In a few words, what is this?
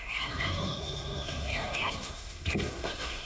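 chicken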